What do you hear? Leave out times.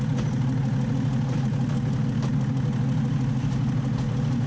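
Diesel railcar running, heard from right under the carriage: a loud, steady deep drone from the underfloor diesel engine and driveline mixed with the wheels rolling on the rails, holding the same level throughout.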